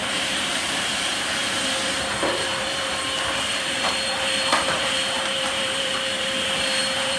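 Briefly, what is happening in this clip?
Canister vacuum cleaner running steadily as its wand is worked over a tiled floor, with a few sharp clicks and knocks along the way.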